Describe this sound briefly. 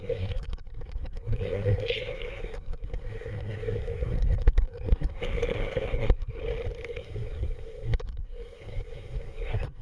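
Muffled underwater sound picked up by a camera in a waterproof housing: a low, fluctuating rumble of water moving past, with a steady drone running underneath.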